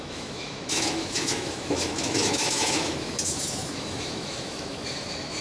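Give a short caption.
XLC 2D CNC wire bending machine working through its feed-and-bend cycles.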